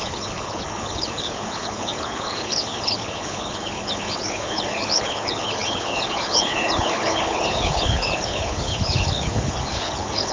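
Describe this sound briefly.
Many small birds chirping in the background in a dense, continuous chatter, over a faint steady low hum.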